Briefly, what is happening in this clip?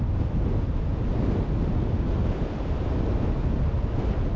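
Steady low rumble of a car driving, the road and wind noise of the moving vehicle, with wind buffeting the microphone.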